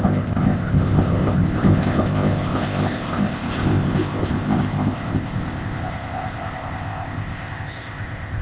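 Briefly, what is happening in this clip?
Two-section Stuttgart tram passing on its track.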